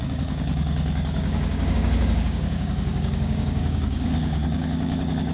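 Custom bagger motorcycle's V-twin engine running at low revs as it is ridden slowly. It swells briefly in loudness about one and a half seconds in, then settles back to a steady idle.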